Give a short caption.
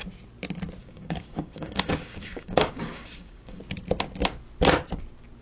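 Small neodymium magnet balls (Neocube) clicking and clacking as sheets and blocks of them are snapped together and pressed into place by hand. The clicks come irregularly.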